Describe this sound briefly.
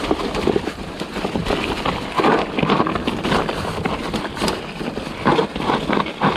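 Enduro mountain bike ridden fast down a snowy, muddy forest trail: its tyres roll over snow and dirt, and the bike knocks and rattles over bumps.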